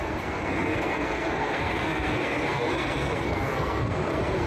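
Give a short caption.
Steady low hum of an idling diesel truck engine.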